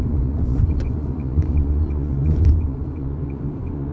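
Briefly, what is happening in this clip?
Steady low rumble of a car's road and engine noise heard from inside the moving car.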